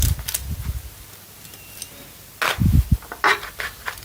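Plastic parts of a disassembled Astra H power-folding mirror being handled on a tabletop: a few soft knocks and clicks just after the start, then a short cluster of sharper clicks and knocks between about two and a half and three and a half seconds in.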